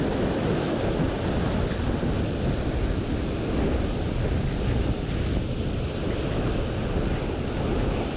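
Ocean surf washing on the beach, with wind buffeting the microphone in a steady rumble.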